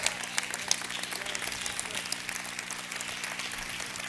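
Congregation applauding: many hands clapping at a moderate level.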